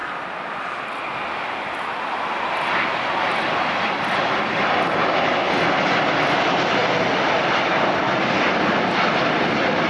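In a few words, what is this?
jet airliner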